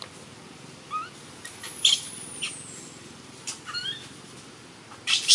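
Baby monkey calling: a few short, high, rising squeaks over a steady background hiss, then a loud, harsh cry near the end as it scrambles up.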